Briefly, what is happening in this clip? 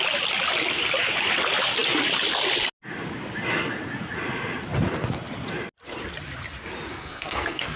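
Water splashing and sloshing as people wade through a shallow, muddy stream.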